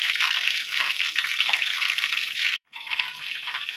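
Flour-coated chicken pieces deep-frying in hot oil in a wok, over low heat: a dense, steady sizzling crackle of oil bubbling around the meat. It cuts out for an instant partway through and comes back slightly quieter.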